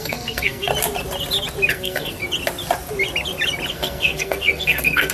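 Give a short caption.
A flock of half-grown chicks peeping and chirping continuously in short high calls while they feed, with many sharp taps from their beaks pecking at the feeder.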